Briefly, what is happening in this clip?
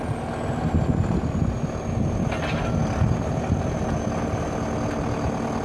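The 2006 Zetor 10641 tractor's 4.2 L four-cylinder turbo diesel engine running as the tractor drives about, with a high whine that climbs and falls several times as the revs change.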